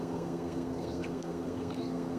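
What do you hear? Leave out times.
A steady low engine drone, holding a few fixed pitches without change.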